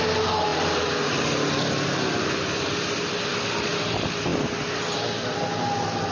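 Engine of an Escorts Hydra 14 mobile crane running steadily while it works its hook, lowering concrete culvert pipes. The sound drops out for an instant near the end.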